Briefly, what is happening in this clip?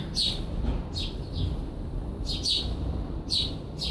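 Small birds chirping.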